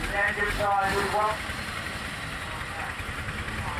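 An engine idling with a steady low throb. A man's voice talks over it for the first second and a half.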